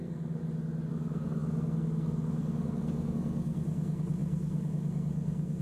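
Turbocharged Ford Mustang Coyote V8 held at raised revs against the transmission brake, building about 6 to 7 psi of boost, heard from inside the cabin. The engine note climbs over the first second or so, then holds steady with a fast pulsing beat.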